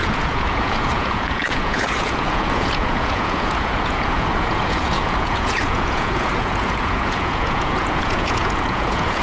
Drava river, Slovenia - flux
from very near - subtle waves